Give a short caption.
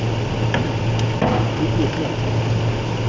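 A steady low hum with a few scattered sharp knocks and clicks.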